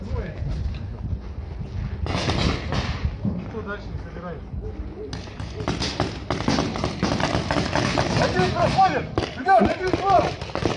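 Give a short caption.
Paintball markers firing.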